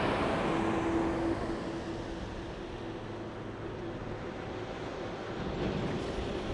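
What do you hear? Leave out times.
Two Kenworth semi trucks' diesel engines driving past one after the other.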